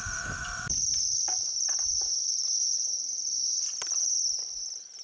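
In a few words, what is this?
waxwing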